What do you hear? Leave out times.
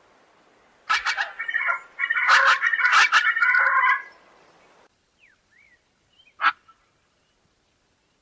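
White eared pheasant calling.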